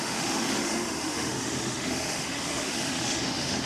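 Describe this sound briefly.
Tatra tram running past on street track.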